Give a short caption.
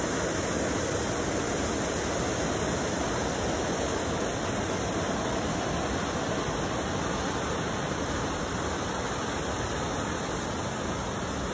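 Water pouring through a dam's sluice gates: a steady, even rush of churning white water that does not change.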